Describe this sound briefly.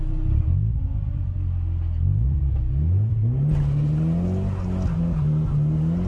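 Car engine idling.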